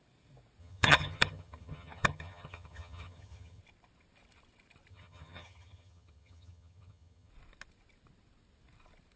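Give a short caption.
Water splashing and sharp knocks beside a kayak as a hooked pollack is brought up and thrashes at the surface.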